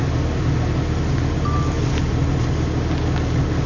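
A vehicle engine idling steadily, with a low, even hum.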